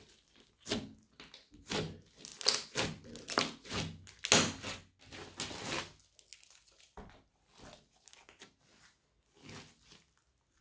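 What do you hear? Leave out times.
Hands squishing, poking and stretching thick brown slime packed with small white foam beads: a run of irregular wet clicks and pops.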